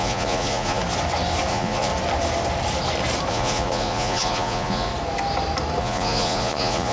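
Scattered light clicks and taps of screws being tightened on a pool pump's drive panel, over a steady background hum.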